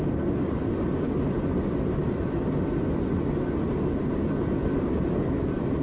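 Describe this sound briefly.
Steady, even white noise, weighted toward the low end, with a faint thin steady tone above it and no knocks or clatter.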